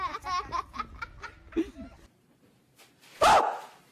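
A woman's high, wavering shrieks and laughter as she reacts to a scare. After a brief lull, there is one sudden, very loud short cry near the end.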